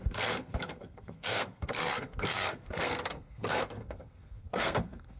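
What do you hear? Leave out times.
Hand ratchet with a 10 mm socket clicking in quick runs of strokes, with short pauses between, as it tightens the bolts of a trunk latch assembly.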